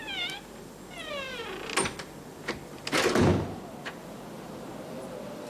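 Two high squeals that glide downward in pitch, the second longer, then a few sharp clicks and a loud thump about three seconds in.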